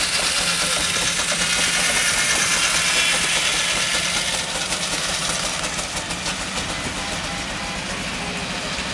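Fowler single-cylinder steam traction engine working hard under load, belt-driving a circular sawbench that is cutting through a log: a steady, loud mix of saw and engine running.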